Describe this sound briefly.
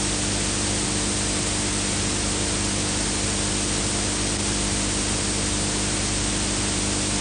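Steady hiss with a low hum running under it, unchanged throughout. This is the noise floor of an old film transfer with no recorded sound, not the railway itself.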